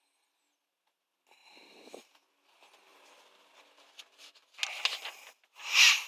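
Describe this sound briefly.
Paper pages of a workshop manual being turned.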